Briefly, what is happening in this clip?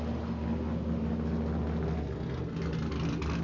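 LS V8 engine in a swapped Mazda Miata idling steadily on a new throttle body, now holding and returning to a proper idle, the sign that the old throttle body caused its intermittent idle problem.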